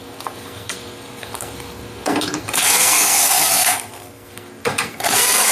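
Cordless drill-driver backing out two screws: two runs of about a second each, the motor's whine rising as it spins up at the start of each.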